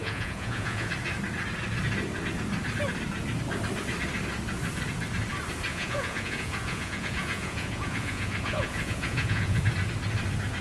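Great white pelican chick begging calls: rapid pulsed calls coming in repeated bouts of a second or two.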